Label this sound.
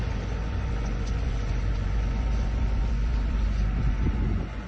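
wheel loader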